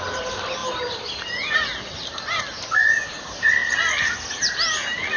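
Several bird species calling and singing at once: quick up-and-down chirps, high sweeping whistles and low repeated arched notes, with two louder held whistles a little after two and a half and three and a half seconds in.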